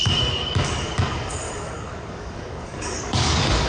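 A volleyball bouncing on a gym floor three times about half a second apart, then two loud hits near the end.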